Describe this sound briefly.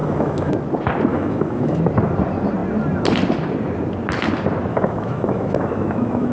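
Fireworks going off: irregular pops and sharp cracks.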